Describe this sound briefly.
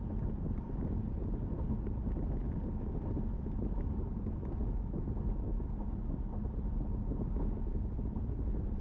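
A car driving at steady speed on a concrete road: an even, low rumble of tyre and road noise mixed with wind.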